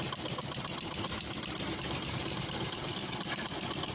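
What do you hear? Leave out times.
Wooden fishing boat's engine running steadily with a fast, even beat and a low hum.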